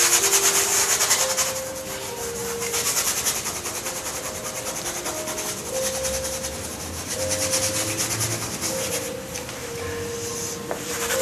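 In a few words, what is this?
rubbing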